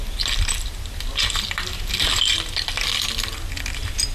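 Footsteps crunching over broken glass shards on paving, the glass clinking and grinding underfoot with each of about four steps.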